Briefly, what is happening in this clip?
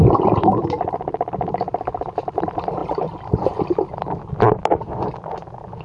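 Muffled underwater sound of a swimming pool as heard by a submerged camera microphone: a steady water rush and gurgling with scattered clicks.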